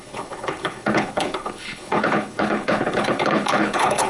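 Light, irregular clicks and scrapes of steel parts being handled: an ER collet nut is unscrewed by hand from a CAT40 tool holder and lifted off with its collet. The clicks become busier about halfway through.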